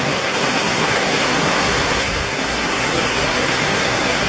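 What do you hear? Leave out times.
Waterfall crashing onto rocks and into a plunge pool.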